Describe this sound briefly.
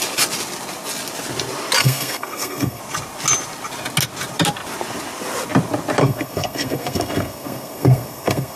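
Irregular clicks, knocks and light rattles of hands working in a car dashboard: a radio head unit and plastic trim being handled and a stubby bit screwdriver turning screws.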